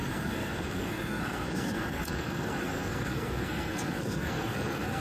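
A stove burner under an aluminium pot running with a steady low rumble, with a few light taps as bamboo chopsticks stir dumplings and greens in the boiling water.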